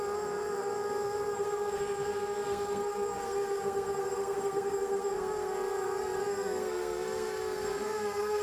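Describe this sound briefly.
The motors and propellers of a 250-size FPV racing quadcopter, heard from on board, whining steadily with a high, siren-like pitch.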